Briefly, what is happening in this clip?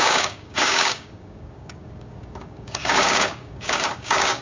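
Cordless power drill running in about a dozen short bursts on the wooden table frame, some of them spinning up with a rising whine.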